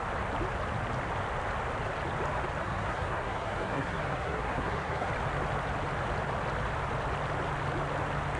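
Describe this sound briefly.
Shallow river water flowing over a rocky bed, a steady rushing with no breaks.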